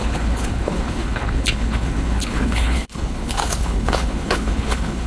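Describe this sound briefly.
Close-miked eating of spicy instant noodles: slurping the noodles up with chopsticks and wet chewing, with many small smacks and clicks.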